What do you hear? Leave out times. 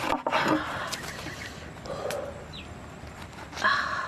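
Large knife shaving the rind off a pineapple: rasping strokes through the tough skin, with sharp knocks of the blade against a wooden board several times.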